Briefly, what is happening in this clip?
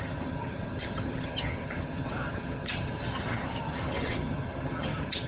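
A person eating close to the microphone: wet chewing and mouth smacks, with about eight short sharp clicks scattered through, over a steady low hum.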